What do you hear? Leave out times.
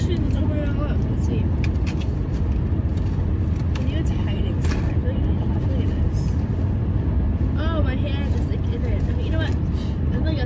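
Steady low road and engine rumble inside a moving car's cabin, with scattered short clicks and rustles over it.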